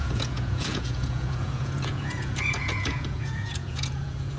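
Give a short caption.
Scattered sharp clicks and taps of plastic and metal laptop parts being handled as a motherboard is seated back into a laptop's plastic base casing.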